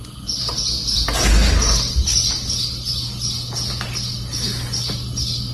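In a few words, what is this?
bird chirps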